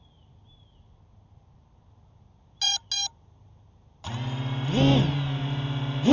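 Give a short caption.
FPV quadcopter's motors and propellers whining loudly and falling in pitch.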